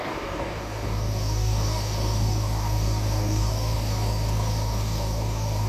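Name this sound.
diesel engine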